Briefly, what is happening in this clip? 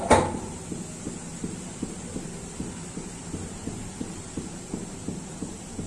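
Sugar syrup at a rolling boil in a metal pan, a steady fast crackle of bursting bubbles.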